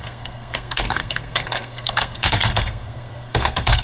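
Computer keyboard typing: faint, scattered single keystrokes, then quick runs of keys about two and a half seconds in and again near the end.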